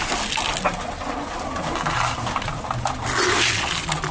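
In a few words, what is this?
pigeon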